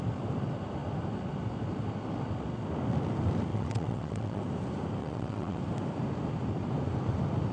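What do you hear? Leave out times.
BMW R 1250 GS Adventure motorcycle riding along a gravel road, heard as steady wind and road rumble. A few faint clicks come through along the way.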